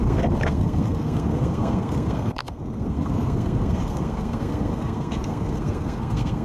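Steady low rumble of wind buffeting the microphone on an open boat, with a single sharp click about two and a half seconds in.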